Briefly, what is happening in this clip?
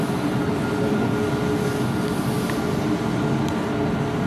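Steady mechanical hum over a low rumble, holding several fixed tones at an even level.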